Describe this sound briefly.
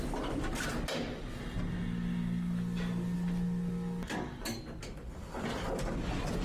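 Street ambience with traffic noise and scattered clicks and knocks.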